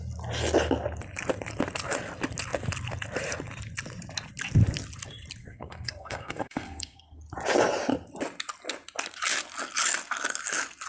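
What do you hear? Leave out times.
Close-miked eating: a person chewing and biting food eaten by hand, with irregular crisp crunches.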